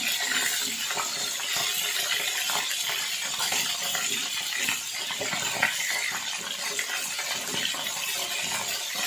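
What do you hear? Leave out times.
Whole tulingan (frigate tuna) frying in hot oil in an aluminium wok, sizzling and crackling steadily.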